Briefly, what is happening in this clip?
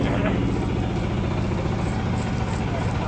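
A vehicle engine idling steadily close by, a low even hum throughout.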